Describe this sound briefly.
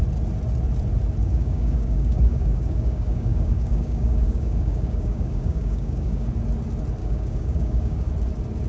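Steady in-cabin noise of a Ram 1500 TRX pickup driving on a rain-soaked road, mostly a low rumble with a hiss over it.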